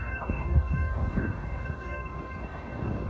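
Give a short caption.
Diesel locomotive of an approaching train, still out of sight, running with a low rumble.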